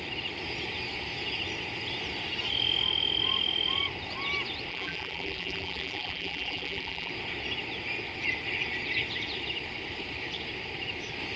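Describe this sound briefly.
Dusk chorus of frogs and insects: a constant dense chirring.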